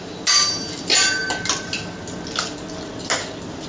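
A metal spoon clanking against a metal pressure cooker while the potato curry is stirred, five sharp clinks, the second one ringing on briefly.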